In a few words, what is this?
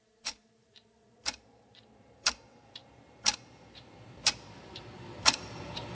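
clock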